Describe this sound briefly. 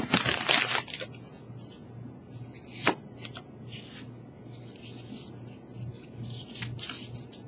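Foil booster-pack wrapper of Pokémon trading cards being torn open and crinkled.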